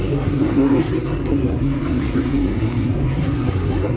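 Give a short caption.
Steady low rumble of a regional passenger train running, heard from inside the carriage, with a few faint clicks from the wheels over rail joints.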